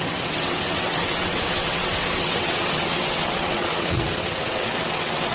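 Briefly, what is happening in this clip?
Pressure washer spraying water onto a bus floor: a steady hiss of spray with a steady hum underneath.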